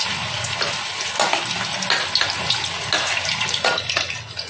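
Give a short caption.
Spice-marinated chicken pieces deep-frying in hot oil.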